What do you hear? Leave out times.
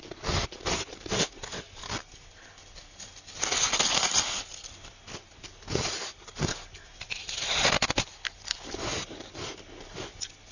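Close-up bites into fluffy freezer frost.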